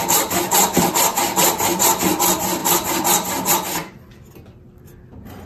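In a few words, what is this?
hand saw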